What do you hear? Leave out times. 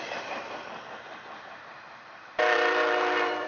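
Intermodal freight train of trailers on flatcars rolling past.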